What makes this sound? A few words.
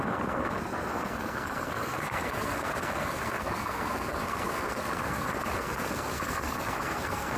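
vehicle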